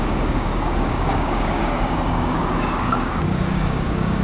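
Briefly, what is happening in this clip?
Steady road traffic noise from vehicles passing on the road.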